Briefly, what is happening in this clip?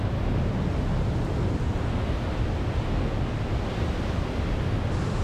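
A waterfall and white-water mountain torrent rushing close by: a loud, steady wash of falling water.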